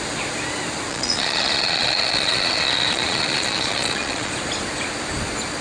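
A rapid, pulsing animal trill, starting abruptly about a second in and lasting about three seconds, over steady outdoor background noise.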